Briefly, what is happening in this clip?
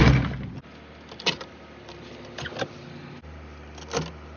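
Car sounds heard inside the cabin.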